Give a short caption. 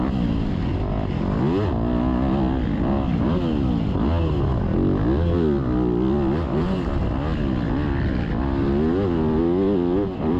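Yamaha YZ motocross bike engine heard from on board, revving up and falling back over and over as the rider works the throttle and shifts through a lap.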